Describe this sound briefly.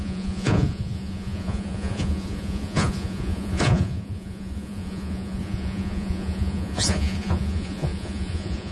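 Heavy truck's diesel engine idling with a steady hum, broken by scattered sharp knocks and clanks.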